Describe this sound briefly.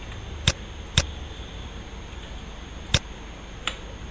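Half a dozen sharp single clicks of a computer mouse at uneven intervals, over a steady low room hum and a faint high electrical whine.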